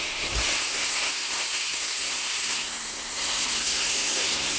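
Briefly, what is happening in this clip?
A one-foot gauge steam locomotive hissing steam in gusts that swell and fade, with an occasional knock.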